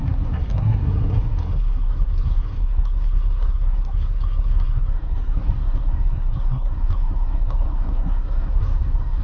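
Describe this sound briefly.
Bedford YMQ coach's diesel engine running on the move, heard from inside the cab, with a steady drone.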